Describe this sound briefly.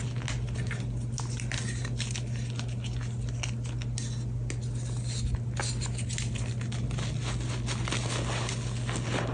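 Hands crushing and crumbling EasyGrip reformed gym chalk, the powder and hard flakes giving a dense crunchy crackle and scrape with many small sharp snaps. A steady low hum runs underneath throughout.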